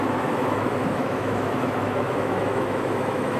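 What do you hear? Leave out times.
Soft biscuit production line machinery running: the rotary moulder and conveyors give a steady, even mechanical hum with a low drone.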